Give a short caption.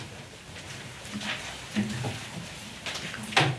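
Scattered soft knocks and rustling from rod puppets and props being handled behind a small puppet theatre as they are taken off the stage.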